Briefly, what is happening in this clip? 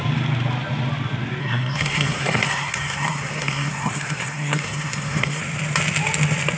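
Fire in a clay tandoor crackling.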